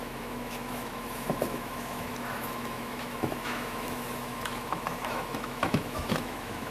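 A steady mechanical hum fills the truck's cab, with a few light clicks and taps from handling the tablet oscilloscope and its probe leads.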